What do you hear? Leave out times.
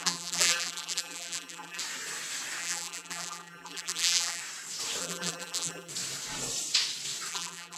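Water sloshing and splashing in a jacuzzi tub, with many short splashes over a steady watery rush.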